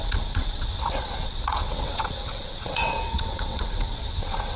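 A sewer jetter's high-pressure hose being worked into a drain pipe through its cleanout. There is a steady hiss with scattered clicks and knocks, and a short ringing clink about three seconds in.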